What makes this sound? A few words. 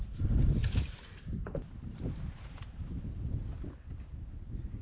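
wind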